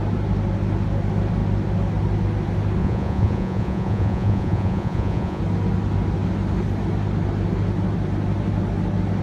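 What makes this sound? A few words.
machine hum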